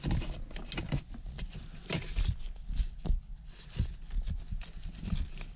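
Gloved hands handling wiring inside a car seat's metal seat-back frame: irregular clicks, taps and rustling as the spliced wires are tucked in.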